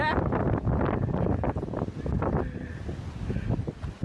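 Wind buffeting the phone's microphone with a rumble, over uneven sloshing as bare feet wade through ankle-deep floodwater. A short voice sound comes right at the start.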